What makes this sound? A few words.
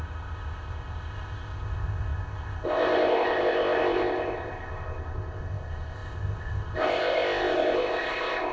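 train horn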